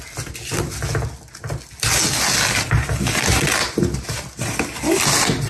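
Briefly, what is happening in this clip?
Rustling and crinkling of white protective wrapping being unwound and pulled off a leather handbag handle.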